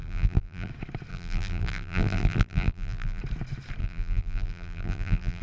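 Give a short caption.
Mountain bike descending rough gravel singletrack at speed: tyres on loose stones, with the bike clattering and knocking over bumps, and heavy wind rumble on the microphone.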